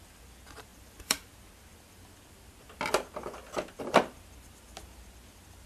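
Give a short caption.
Plastic bottom cover of a Jaguar 592 portable sewing machine being fitted back into place by hand.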